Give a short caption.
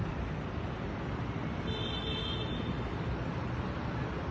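Steady low rumble of wind buffeting the microphone while cycling, mixed with road traffic noise.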